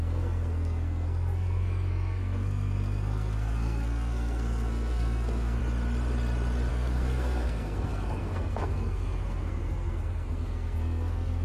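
ATV engine running steadily as it rides along a trail. The engine note drops about seven seconds in and picks up again near the end, with one short knock in between.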